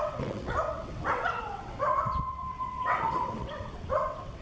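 Macaque calling: a run of short, high yelping cries, about one every half second to second, with one longer drawn-out cry in the middle.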